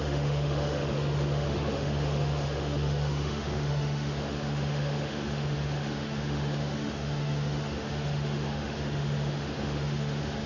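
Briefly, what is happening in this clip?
Airboat's engine and air propeller running steadily under way, a loud constant drone with an even, slow pulsing in its low hum.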